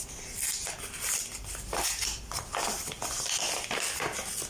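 A small wrapped packet crinkling and rustling in the hands as it is unwrapped, in a string of uneven rustles.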